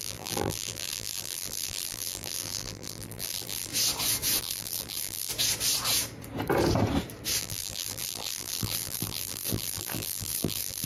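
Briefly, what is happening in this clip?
A strip of abrasive cloth is pulled back and forth around a steel drive axle shaft, polishing its bearing and seal surfaces.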